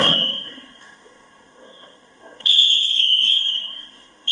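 A high-pitched ringing tone, struck sharply and fading away over about a second, sounds three times: once at the start over a short clatter of knocks, then again about two and a half seconds in and near the end.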